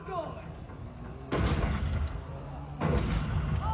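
Two loud pyrotechnic bangs from a stunt show, about a second and a half apart, each ringing out for about a second over a steady low hum.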